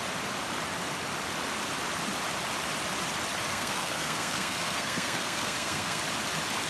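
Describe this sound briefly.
Steady rushing of a rocky mountain creek cascading over stones, an even wash of water noise with no breaks.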